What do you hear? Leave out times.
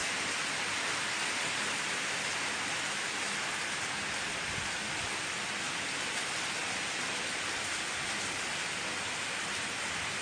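Heavy hurricane rain falling in a steady, even hiss.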